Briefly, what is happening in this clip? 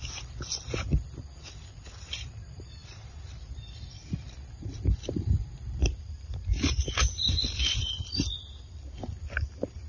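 A macaque chewing food close to the microphone: irregular crisp crunches and clicks in two spells, with quieter pauses between.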